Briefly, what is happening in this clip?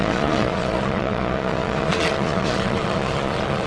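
Steady machine hum with several fixed tones, from a running household appliance.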